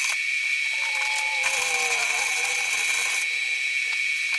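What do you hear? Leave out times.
Wire-feed welder arc crackling and hissing in short stop-start bursts as the broken steel frame of a Honda Big Red 250 three-wheeler is stitch-welded.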